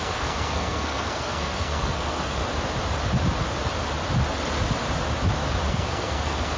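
Wind-driven lake surf breaking along the shore: a steady rushing noise, with low thumps of wind gusting on the microphone. A brief pitched call sounds near the end.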